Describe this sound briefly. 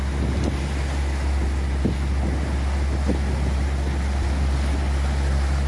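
Suzuki outboard motor running steadily as the boat moves, with the wake churning behind the stern and heavy wind buffeting the microphone.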